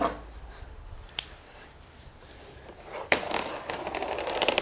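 Utility knife cutting open plastic packaging on a cardboard tray. A sharp click comes about one and a half seconds in and another about three seconds in, then a fast run of scratchy crackling.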